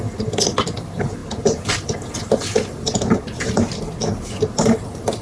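Maine Coon cat biting and licking a catnip ball in a wall-mounted holder: irregular chewing clicks, about two a second.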